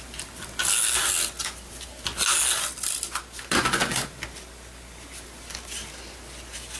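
Adtech adhesive tape runner drawn across cardstock in three short strokes, each about half a second, then faint paper handling as the strip is pressed down.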